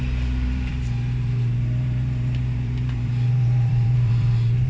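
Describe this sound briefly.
Kubota mini excavator's diesel engine running steadily, swelling in load several times as the hydraulics work the boom and bucket through soil.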